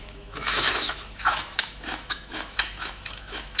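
Crisp crunching and crackling of a bamboo shoot: a loud bite about half a second in, then a run of sharp snaps and clicks as the fibrous shoot is chewed and pulled apart by hand.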